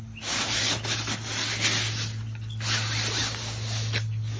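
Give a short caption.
Mesh pool float's fabric and ring rustling and scraping on concrete as a puppy stuck underneath moves about, in three spells with brief pauses. A steady low hum runs underneath.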